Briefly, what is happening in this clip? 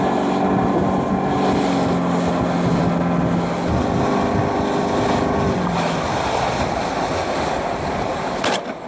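A small boat's motor running over the wash of water against the hull.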